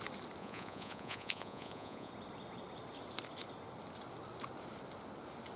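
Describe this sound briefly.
Cloth stuff sacks being handled and shifted on a wool blanket.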